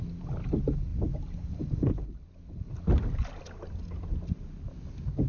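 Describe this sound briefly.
Wind buffeting the microphone of a camera mounted on a kayak, a low rumble throughout, with scattered knocks of gear and handling against the kayak.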